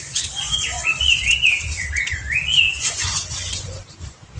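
A bird singing a warbling phrase of quickly rising and falling notes for about two and a half seconds, with scattered short rustles and clicks and a low steady rumble underneath.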